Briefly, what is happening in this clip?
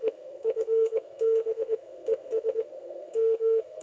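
Morse code (CW) on an amateur radio transceiver.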